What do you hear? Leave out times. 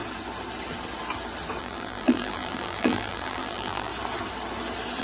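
Vegetables and tomato sauce sizzling steadily in a frying pan while a wooden spoon stirs them.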